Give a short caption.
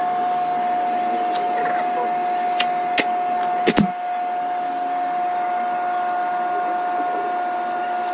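A steady electric motor hum at one even pitch.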